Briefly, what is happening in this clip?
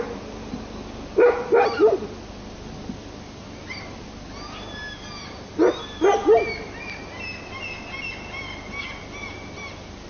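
A dog barking in short bursts: single barks.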